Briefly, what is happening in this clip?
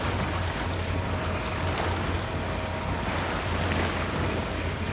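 Long-tail boat engine running steadily, with water and wind noise on the microphone.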